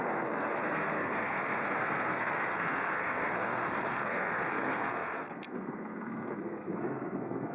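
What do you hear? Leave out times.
A boat underway, with a steady rushing of its motor, water and wind on the microphone.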